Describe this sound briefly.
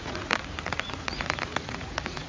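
Rain falling: a steady light hiss with irregular sharp drops ticking close by.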